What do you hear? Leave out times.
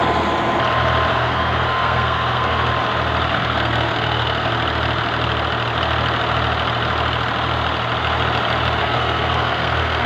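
Tractor-driven thresher running while threshing mustard: the tractor's diesel engine runs under load with a steady pulsing beat, and the thresher's drum and belt-driven fan add a steady whine on top.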